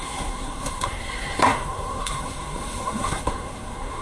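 A few faint light clicks from handling small objects over quiet room tone, the clearest about one and a half seconds in.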